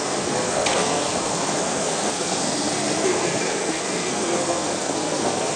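Automatic pallet stretch-wrapping machine running in a factory hall: a steady, loud mechanical noise, with a sharp click about half a second in and another near the end.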